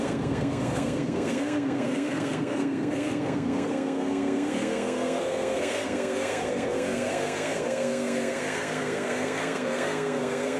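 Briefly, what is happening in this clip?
Lifted Chevy pickup mud truck's engine running under load and revving as it churns through mud and water on oversized tyres, with water and mud splashing.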